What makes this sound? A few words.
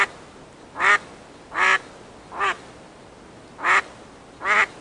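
duck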